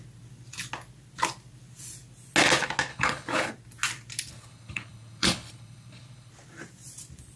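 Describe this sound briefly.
Creamy clay butter slime being poked, pressed and stretched by hand.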